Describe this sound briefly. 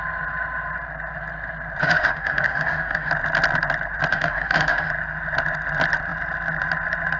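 Motorbike engine running under way, heard through a camera fixed on the bike, with steady wind and road noise; the engine note changes a few times.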